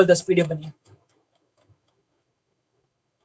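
A man's voice speaking briefly near the start, then near silence.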